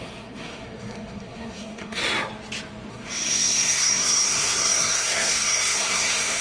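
Die grinder with a sanding roll starting up about halfway through and running with a steady high whine as it smooths the aluminum exhaust port of an LS cylinder head.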